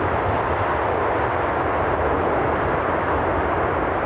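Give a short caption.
Boeing 767-300ER twin-engine jet airliner coming in to land.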